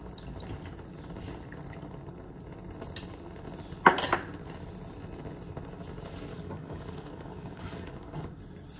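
Metal spoon scraping a small glass bowl, then one sharp clink with a short ring about three and a half seconds in as the spoon and bowl are set down.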